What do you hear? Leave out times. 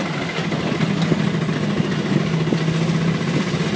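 Vehicle engine running steadily, heard from on board while driving along a rough road.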